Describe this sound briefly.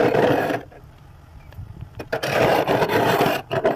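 A large metal spoon scraping flaky frost off the inside wall of a freezer.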